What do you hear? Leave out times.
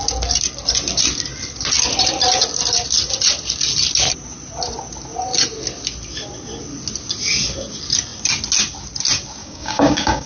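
Bangles clinking on the wrist and a wooden rolling pin knocking and rolling on a wooden board as bhatura dough is shaped and rolled out.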